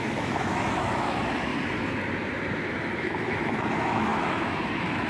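Road traffic: cars driving past close by on the street, a steady rush of tyre and engine noise that swells a little about three and a half seconds in as a car passes.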